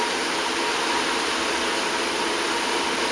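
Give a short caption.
Steady mechanical hum and hiss, even in level, with a faint high whine over it.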